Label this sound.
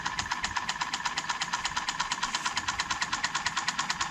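electric motor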